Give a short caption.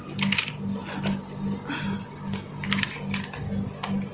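A red dot sight being handled and set onto the top rail of an airsoft HK416 rifle: a few scattered sharp clicks and clacks.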